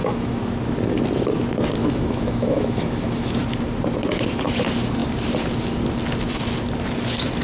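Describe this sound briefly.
Unboxing a smartphone: a cardboard box handled and opened, with scattered taps and scrapes and crinkling of plastic wrapping as the phone is lifted out.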